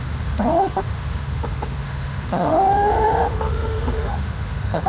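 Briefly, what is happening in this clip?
Hens bukking and clucking.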